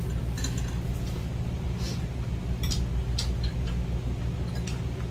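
Mealtime sounds: chopsticks and spoons clicking against metal bowls and plates in irregular light taps, with quiet chewing, over a steady low hum.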